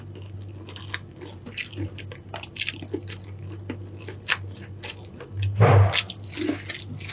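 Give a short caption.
Close-miked eating of a seafood boil: a person biting and chewing, with frequent sharp, irregular crunches and cracks.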